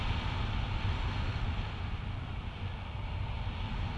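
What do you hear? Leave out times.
Wind rushing over the camera microphone in paraglider flight.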